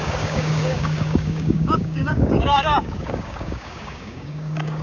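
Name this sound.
jet ski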